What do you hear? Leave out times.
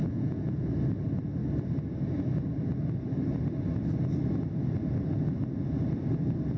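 Airliner cabin noise in flight: a loud, steady low rumble of the engines and the air rushing past the fuselage.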